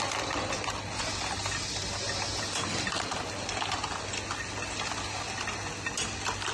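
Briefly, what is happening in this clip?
Candy counting machine running with a steady low hum, with irregular clicks and knocks as counted gummy candies drop into plastic cups and the cups are set down and swapped on its steel tray.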